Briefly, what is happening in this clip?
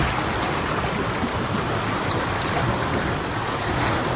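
Ford Ranger pickup wading into a river: a low engine hum.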